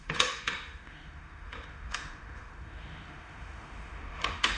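A few sharp metallic clicks of a socket wrench being worked on a timing-cover bolt as it is run down snug: a short cluster near the start, two single clicks in the middle and another short cluster near the end.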